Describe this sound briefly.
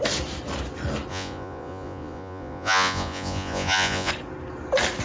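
Pied French bulldog giving a scattered run of short, sharp barks and yips.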